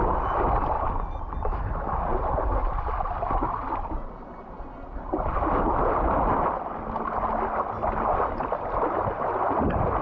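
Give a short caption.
Creek water sloshing and gurgling against a harness-mounted action camera as a dog wades and swims.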